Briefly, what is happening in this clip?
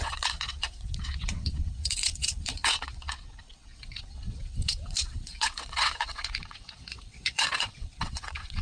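Irregular sharp clinks and knocks of hard objects striking one another, over a steady low rumble.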